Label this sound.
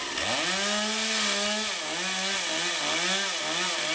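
chainsaw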